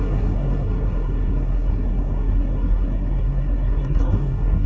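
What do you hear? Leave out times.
2017 Mercedes-AMG C43's twin-turbo V6 idling steadily, heard from inside the cabin.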